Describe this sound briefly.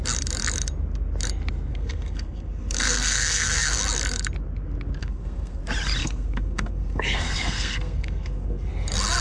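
Spinning reel being cranked against a hooked fish.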